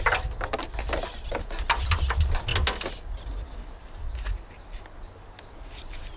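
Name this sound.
plastic hose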